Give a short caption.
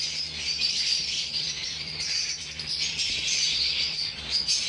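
Steady high-pitched chatter of caged parrots, with wood shavings and a plastic bag rustling and crackling a few times as they are handled.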